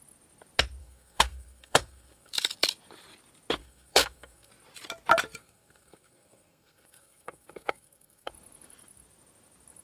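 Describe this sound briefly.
Small hand-forged hatchet.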